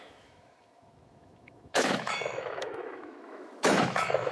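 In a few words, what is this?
rifle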